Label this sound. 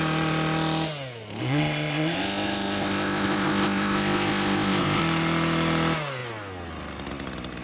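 brush cutter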